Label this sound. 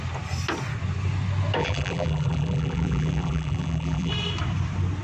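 engine work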